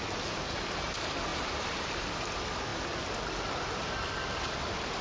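Steady hiss of rain, with one sharp click about a second in.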